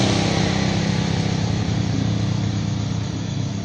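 A motor vehicle engine running with a steady low drone, slowly growing quieter.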